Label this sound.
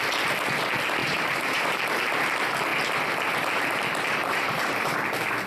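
applause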